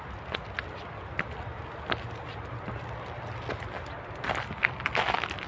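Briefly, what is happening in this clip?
Footsteps of a person walking along a park path.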